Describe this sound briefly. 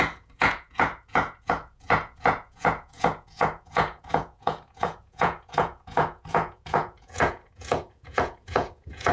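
A kitchen knife chopping carrot batons into dice on a wooden cutting board.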